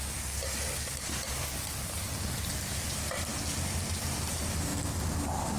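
Pork belly slices sizzling steadily on a hot tabletop grill plate, with a few light clicks of chopsticks touching the plate.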